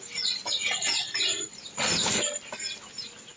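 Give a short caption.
Intermittent rustling and scraping of hands handling live freshwater prawns and dry sticks on a concrete floor.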